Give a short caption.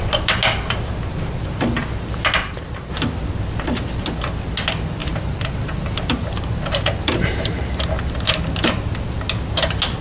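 Irregular light metallic clicks and taps of a rocker arm being worked into place on its valve and lash adjuster under the camshaft of a Chrysler 4.7L V8 cylinder head.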